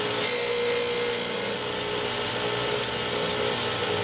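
Camshaft grinder running, its grinding wheel grinding a miniature 4130 steel camshaft: a steady grinding noise with a constant whine over it.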